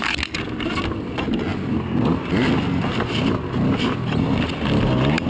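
Small two-stroke dirt bike engine running and revving up and down, its pitch rising and falling repeatedly, with scattered knocks and rattles from the ride.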